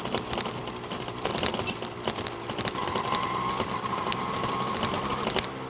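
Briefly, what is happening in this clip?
Yamaha DT200R's single-cylinder two-stroke engine running at a steady, gentle cruising speed on the move.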